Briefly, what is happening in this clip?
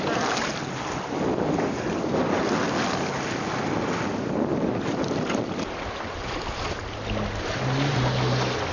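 Wind buffeting the microphone and water rushing along the hull of a Chrysler 22 sailboat heeled over in strong wind.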